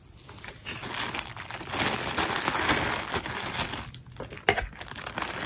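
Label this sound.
plastic bag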